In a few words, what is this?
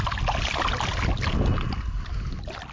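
water splashing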